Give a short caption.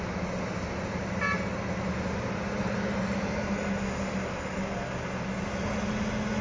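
Heavy mining machinery running together: the steady engine drone of a Hitachi EX3600 excavator, Cat 785C haul trucks and a bulldozer, with one steady engine tone that swells and dips slightly.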